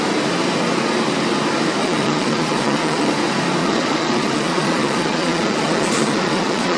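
A steady, even hiss-like background noise with no distinct events.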